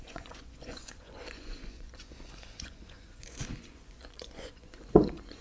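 Close-miked chewing and biting of fresh fruit: irregular wet crunches and mouth clicks. A short 'mm' hum comes about four and a half seconds in.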